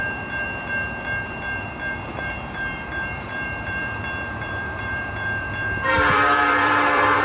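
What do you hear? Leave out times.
An EMD diesel freight locomotive's air horn sounding the grade-crossing signal.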